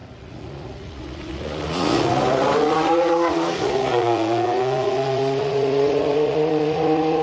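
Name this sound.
car engine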